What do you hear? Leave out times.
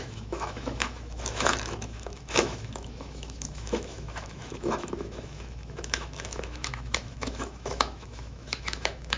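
Cable connectors being handled and plugged into the sockets of a vest-mounted tactical computer, with rustling of the nylon vest fabric and many irregular sharp clicks.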